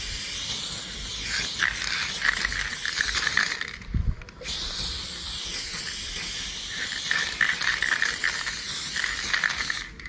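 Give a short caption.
Aerosol spray paint can spraying onto a wall.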